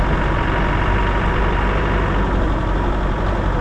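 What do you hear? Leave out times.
A car's engine running steadily while it drives slowly along a rough track, with a continuous low rumble and a faint steady high whine.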